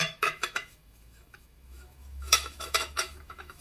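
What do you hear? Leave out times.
Brass threaded pipe fittings clinking and scraping as a copper pipe's brass adapter is screwed into a brass elbow by hand.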